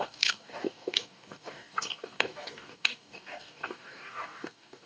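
Close-miked chewing of crisp fried food, with irregular sharp crunches and clicks.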